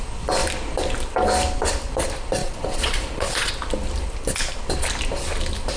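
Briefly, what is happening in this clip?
Wooden spatula stirring and turning chicken and potato pieces in sticky soy sauce in a wok: irregular scrapes and knocks against the pan with wet squishing of the food, over a steady low rumble.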